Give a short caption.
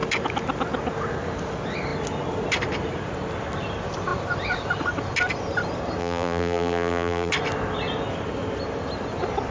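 Chickens clucking softly while foraging, with scattered short calls and a few sharp clicks.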